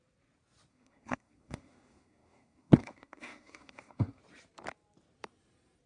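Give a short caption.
Handling noise from a phone and shirts being moved: a handful of sharp knocks at irregular intervals, with faint rustling between them.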